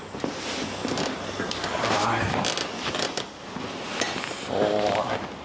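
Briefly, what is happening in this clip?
Crackling rustle of hands pressing and dragging over bare skin and clothing during a deep tissue massage of the hip and upper leg, as the client shifts on the padded mat.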